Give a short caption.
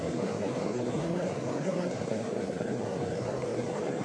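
Steady industrial noise of a heat-treatment shop with its furnaces and machinery running.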